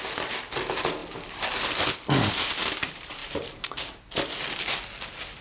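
Clear plastic wrapping crinkling and rustling as it is peeled and pulled off a rugged tablet case, uneven and loudest at the start.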